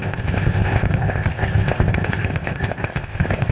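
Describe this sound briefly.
Remote-control John Deere model tractor running along a rough driveway: its small electric drive motor and gearbox give a steady whine while the wheels and body rattle over the gravel.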